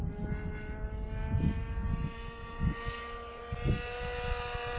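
Seagull Boomerang trainer RC plane in flight, its motor and propeller making a steady buzzing drone that rises slightly in pitch and grows louder toward the end. Wind buffets the microphone in low thumps.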